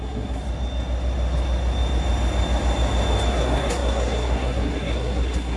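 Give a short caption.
Diesel-hauled train of passenger coaches, worked by a Class 37 and a Class 57 locomotive, rolling slowly past.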